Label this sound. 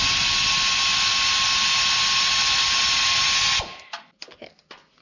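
air ratchet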